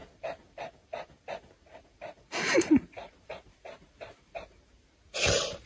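Small dog panting quickly, about three short breaths a second. It gives one louder breath with a short falling squeak midway, and there is a louder noisy burst near the end.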